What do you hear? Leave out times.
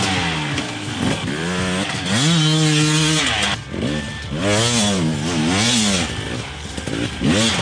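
KTM 250 XC-W two-stroke dirt bike engines being ridden hard, the revs climbing and dropping repeatedly as the throttle is worked.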